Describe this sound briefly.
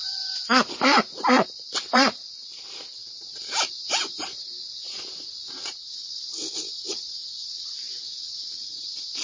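Steady insect chorus, with scattered sharp clicks and knocks throughout.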